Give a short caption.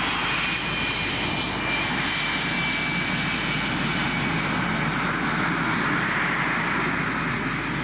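Jet engines of Canadian CF-18 Hornet fighters.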